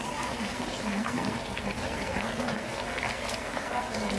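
A pot of chicken, juices and carrots simmering on the stove: a steady, gentle bubbling with small scattered pops.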